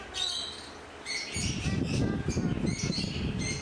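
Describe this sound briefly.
Alexandrine parakeets squawking: a string of short, harsh, high calls.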